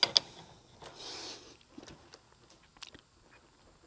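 Wrenches working the threaded copper line-set fitting of a mini-split indoor head: two sharp metal clicks at the start, a short rasp about a second in, then a few faint ticks as the nut is tightened.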